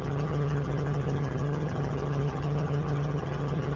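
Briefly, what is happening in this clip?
Light helicopter in flight heard from inside its cockpit.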